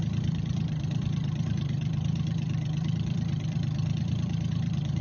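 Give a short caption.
Custom motorcycle's big multi-cylinder engine idling steadily through open individual exhaust pipes, a loud, even low drone with no revving.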